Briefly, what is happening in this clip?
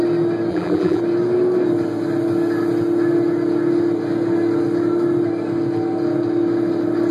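Caterpillar 559 knuckleboom log loader running and working its boom, heard from inside the operator's cab: a steady engine drone with a constant mid-pitched whine over it.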